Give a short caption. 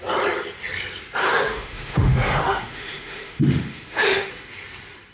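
A man panting hard from exertion.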